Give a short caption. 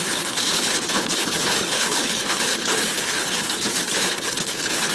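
Dime-size hail and rain pelting a Nissan pickup truck, heard from inside the cab: a loud, continuous clatter of sharp snaps on the hood, roof and windshield.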